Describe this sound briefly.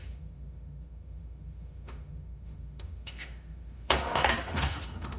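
Metal clinks and clanks of a leg orthosis's metal stirrup and uprights being bent by hand in a steel bench vise and handled, over a steady low hum.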